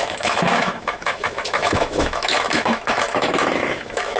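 Small plastic toy cookies clicking and clattering in quick, irregular succession as they are shaken out of a plastic Cookie Monster toy and knock against each other and the toy.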